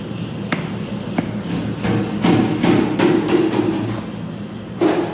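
Kitchen knife chopping peeled cassava (tapioca) root into small pieces on a wooden block: irregular knocks of the blade cutting through onto the wood, with a quick run of strokes about two seconds in. A steady low hum underneath.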